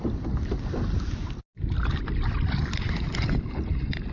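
Wind rumbling on the microphone and water moving against a kayak, with a brief dropout a little under halfway through. Afterwards come a few sharp clicks and knocks, the loudest about three and a half seconds in.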